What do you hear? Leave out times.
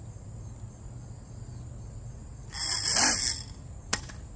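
Crickets chirping steadily in the grass.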